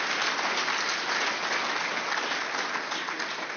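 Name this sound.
applause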